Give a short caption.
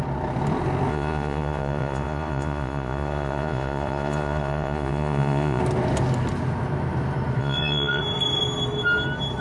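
2001 MCI D4000 coach's Detroit Diesel Series 60 inline-six diesel running.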